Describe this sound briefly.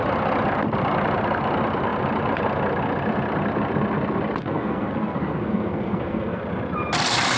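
Tractor engine running steadily at low speed while its rear tyre rolls over and crushes objects, with occasional sharp cracks and pops. The engine's sound changes abruptly several times.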